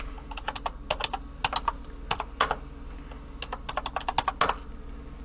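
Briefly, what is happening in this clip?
Typing on a computer keyboard.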